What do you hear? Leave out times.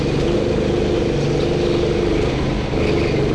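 Go-kart engine heard from on board, running hard and rising and falling in pitch as it accelerates and eases off through the corners.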